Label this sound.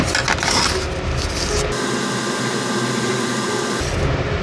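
bar clamp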